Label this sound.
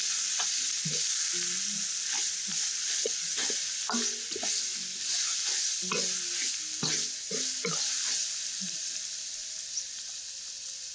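stir-frying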